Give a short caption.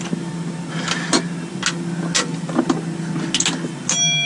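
Socket ratchet clicking in short, irregular strokes as the water pump bolts are given their final tightening passes.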